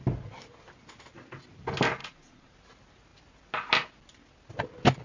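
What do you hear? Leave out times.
Plastic casing of an Electrolux Super Cyclone vacuum cleaner being handled while its screws are undone: scattered clicks and knocks of plastic and tool, with a handful of louder knocks spread through.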